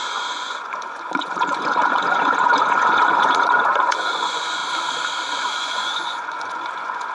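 Scuba diver breathing through a regulator underwater: a hissing inhalation at the start and another about four and a half seconds in, with the noise of exhaled bubbles in between.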